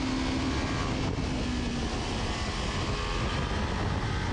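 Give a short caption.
Kawasaki Ninja 250R's parallel-twin engine, fitted with a WRX aftermarket exhaust, pulling hard under way: its pitch climbs repeatedly as it accelerates, with short breaks at the gear changes, over constant wind rush.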